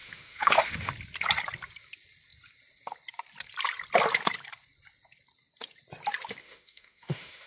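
Water sloshing and splashing in irregular bursts, the strongest in the first half, with quieter gaps between.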